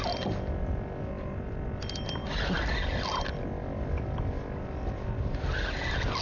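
Spinning reel's drag buzzing in three bursts as a large hooked fish, a stingray, pulls line off against it, over a steady low rumble of wind on the microphone.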